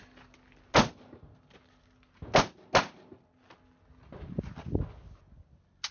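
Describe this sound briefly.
AK-74 rifle firing single shots and pairs at irregular intervals.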